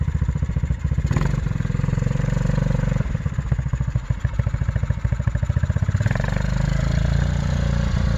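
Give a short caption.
Mini monster truck's 454 cc Arctic Cat Bearcat single-cylinder four-stroke engine running under way, exhaust breathing through a car muffler, its pitch rising and dipping with the throttle.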